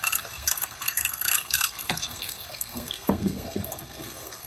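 Thick oyster sauce being scraped out of a small glass bowl with a metal ladle and poured into a wok, then the ladle stirring the sticky sauce in the pan. The sound is wet and sloshing, with light clicks and scrapes of metal on glass and on the pan, most of them in the first couple of seconds and a few more later.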